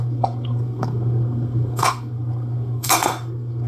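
Sharp plastic clicks and snaps from a small clear plastic jar of loose setting powder being handled and its sifter picked at with a thin tool. There are about five clicks, with two close together a little after three seconds in, over a low steady hum.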